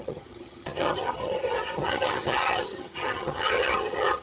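A metal saucepan knocks down onto a gas stove's grate, then a metal spoon stirs thin polenta batter in it, scraping against the pan bottom in repeated strokes.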